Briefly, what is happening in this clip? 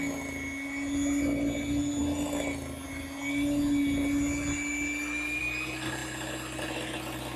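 Electric mixer motor running steadily with a whine, its beaters working cake batter in a bowl.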